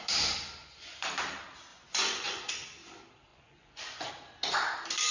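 Aluminium steamer pot and its lid clanking as they are handled on a gas stove: a run of about six sharp metal knocks, the loudest near the end with a short ring.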